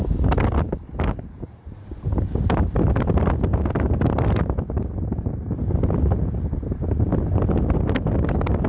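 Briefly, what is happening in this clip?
Wind buffeting the phone's microphone in loud, irregular gusts.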